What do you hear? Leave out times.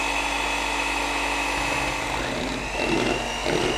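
Electric hand mixer running steadily, its beaters whipping cream in a plastic bowl.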